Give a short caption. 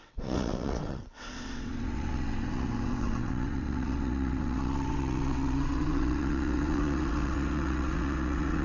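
A BMW GS motorcycle's engine, heard from on board.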